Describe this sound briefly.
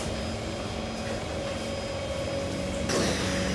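Cabin noise of a Kawasaki C151 metro train in motion: a steady rumble with a constant hum.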